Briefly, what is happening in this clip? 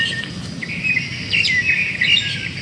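Small birds chirping and calling throughout over a steady outdoor background.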